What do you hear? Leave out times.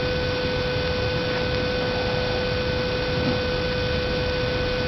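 Wire cutters snipping the wire of a metal cage trap.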